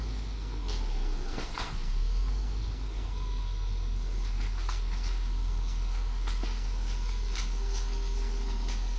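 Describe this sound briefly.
CAT D7R bulldozer's diesel engine running steadily under load, with a faint steady whine above it and scattered sharp knocks and clanks.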